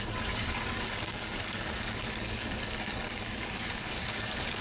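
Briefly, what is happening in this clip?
Marinated boneless chicken pieces for chicken 65 going into hot oil and deep-frying with a loud, steady sizzle. The sizzle starts suddenly as the first piece hits the oil, and more pieces are added by hand.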